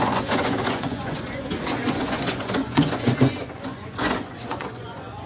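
Foosball match in play: sharp clacks and knocks of the ball and the plastic player figures striking as the rods are spun and slammed, loudest around three seconds in and again just after four. People talk over it.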